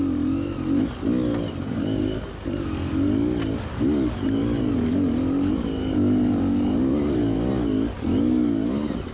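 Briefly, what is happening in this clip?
Enduro motorcycle engine being ridden off-road, its revs rising and falling constantly with the throttle, with short drops off the throttle scattered through.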